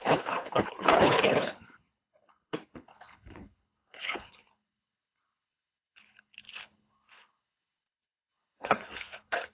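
A loud burst of noise in the first two seconds, then scattered short metallic clinks, knocks and scrapes of small hardware being rummaged through, with pauses between them.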